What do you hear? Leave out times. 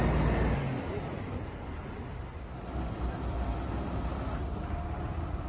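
Shifting outdoor street sound with sudden changes: people's voices and vehicle engines.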